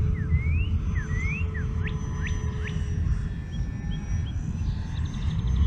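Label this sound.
bird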